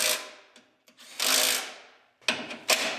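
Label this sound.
impact driver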